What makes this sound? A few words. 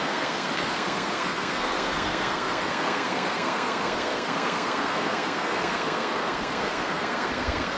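river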